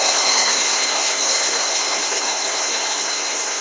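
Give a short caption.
A steady chorus of cicadas over the murmur of a small babbling stream, slowly growing fainter.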